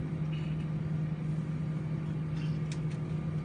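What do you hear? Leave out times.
Steady drone of an Airbus A319's CFM56 jet engines running at low power, heard inside the cabin beside the wing, with a strong low hum that holds one pitch throughout and no spool-up.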